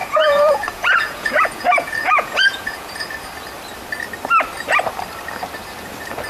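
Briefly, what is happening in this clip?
Hunting hounds giving tongue on a hare's scent, in quick runs of yelps and bays.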